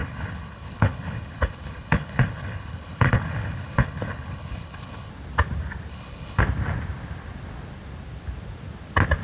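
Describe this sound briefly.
Aerial fireworks shells bursting.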